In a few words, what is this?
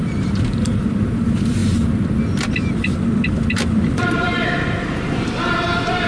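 van engine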